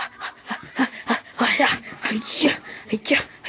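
A person panting and grunting in quick, irregular breathy bursts, about three a second, voicing a puppet's exertion.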